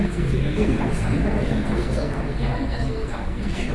Zhongshan N. Rd., Taipei City - In the coffee shop
In the coffee shop, Binaural recordings, Zoom H4n+ Soundman OKM II
Zhongshan District, Taipei City, Taiwan